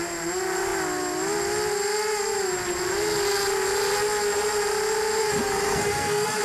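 Onboard recording of an FPV drone's electric motors and propellers: a loud whine whose pitch wavers with throttle, dipping about half a second in and then holding steady, over the rumble of wind on the camera's microphone.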